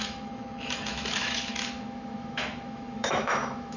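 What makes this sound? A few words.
power tool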